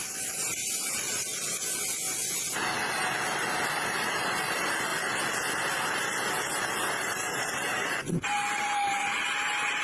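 Cordless vacuum cleaners running with a steady suction hiss. The sound changes abruptly about two and a half seconds in and again near the end as one vacuum gives way to another, and the last is a handheld mattress vacuum with a faint steady whine.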